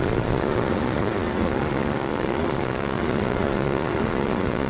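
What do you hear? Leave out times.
Jackhammer hammering continuously at a rapid, even rate.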